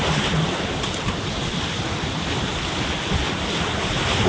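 Surf breaking and washing over the boulders of a rock jetty, a steady rushing of water, with wind blowing on the microphone.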